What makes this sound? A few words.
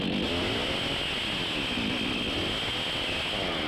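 chainsaw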